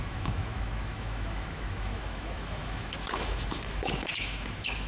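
Tennis ball bounced on a hard court before a serve, a couple of soft thuds, then a sharp racket strike of the serve about three seconds in. Several more racket hits and ball bounces follow quickly within the next two seconds as the point is played out.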